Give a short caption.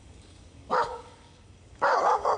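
Young husky barking: two single barks.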